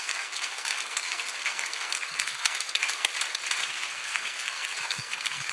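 Audience applauding steadily at the end of a talk.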